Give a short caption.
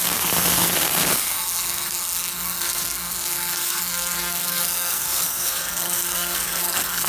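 Pulsed restoration laser (EL.EN Blaster) ablating black crust from carved stone: a dense, rapid crackle of pulses snapping on the surface, over a steady low hum.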